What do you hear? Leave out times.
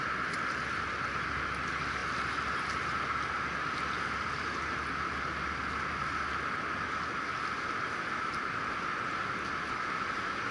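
Steady rush of fast river water churning below a dam, with a few faint clicks.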